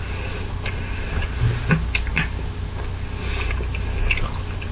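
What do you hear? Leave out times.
A person chewing and biting into a slice of pizza: close mouth sounds with scattered sharp clicks.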